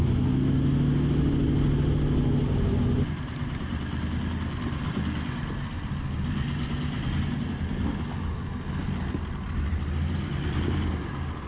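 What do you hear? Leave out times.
Toyota LandCruiser 76 Series engine working hard as the four-wheel drive crawls up a rocky track, its note rising and falling with the throttle.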